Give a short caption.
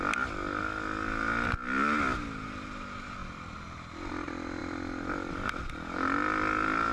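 KTM 250 XCF-W four-stroke single-cylinder dirt bike engine being ridden hard, revving up and easing off again and again as the rider works the throttle and gears. Sharp knocks and clatter from the bike over rough ground come through now and then.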